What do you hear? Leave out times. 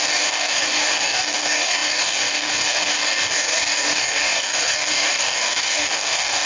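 Two spindles of a double-head CNC router running together, their V-bits engraving a board: a steady, unbroken hiss and whine with a constant low tone underneath.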